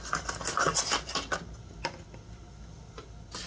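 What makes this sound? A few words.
cardboard box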